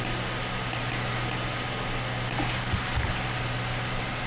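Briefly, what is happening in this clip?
Computer keyboard typing: a few scattered keystrokes.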